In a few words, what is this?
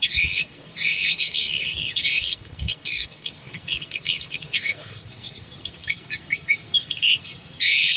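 bird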